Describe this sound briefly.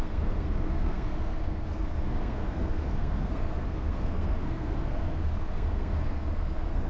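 MAN Lion's Coach diesel coach driving at a steady speed: a constant low rumble of engine and road with a faint steady hum, unchanging throughout.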